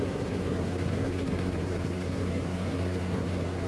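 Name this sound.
diesel generator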